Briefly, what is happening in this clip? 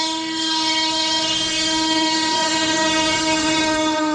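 WAP-4 electric locomotive's horn sounding in one long, unbroken blast as the train approaches and passes.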